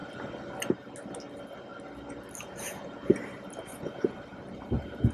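Close-miked wet, sticky mouth sounds of eating soft chocolate mousse cake: scattered smacks and small clicks, a few louder ones in the second half.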